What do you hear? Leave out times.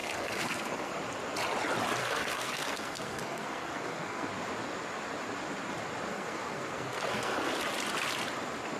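Running water of a forest stream.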